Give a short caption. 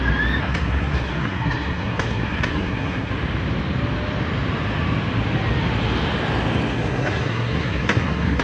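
Street traffic waiting at a light.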